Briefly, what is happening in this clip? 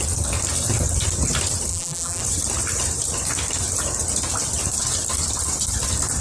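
Steady rain falling, with many small close drips and a running trickle of water.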